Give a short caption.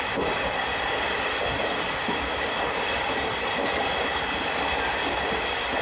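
KiHa 100 diesel railcar running, heard from inside its cab: a steady rumble of diesel engine and wheels on rail, with a set of steady high whining tones and occasional short clacks from the rail joints.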